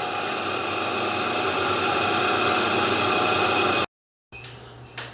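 Drill press running with a twist drill cutting through cast aluminium, a steady machine sound that grows slightly louder and cuts off abruptly about three and a half seconds in. A lathe then runs quietly after a brief silence.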